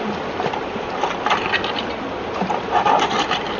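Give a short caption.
Shallow, swift river riffle running steadily over rocks, with irregular splashes and knocks as people wade and stir the streambed while working a seine net.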